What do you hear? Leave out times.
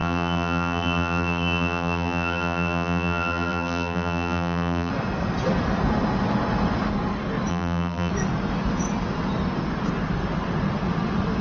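Passenger train running, its wheels squealing on the rails in a high, wavering squeal over a steady rumble.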